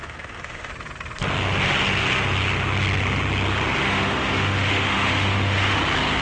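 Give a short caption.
Flying boat's piston aircraft engines and propellers running at high power, a steady drone with a deep hum.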